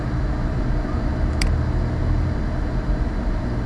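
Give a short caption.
Computer mouse clicking.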